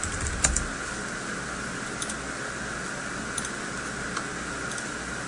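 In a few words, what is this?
keyboard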